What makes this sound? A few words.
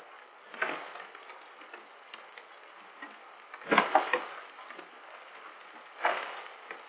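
hail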